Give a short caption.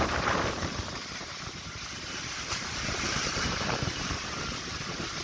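Strong gusting wind with very heavy rain, the wind also buffeting the microphone.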